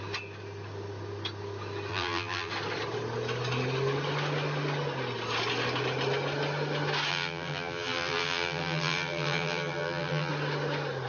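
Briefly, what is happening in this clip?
Truck-mounted borewell drilling rig at work.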